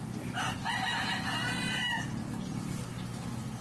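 A rooster crowing once, faintly: one drawn-out call about a second in, lasting just over a second.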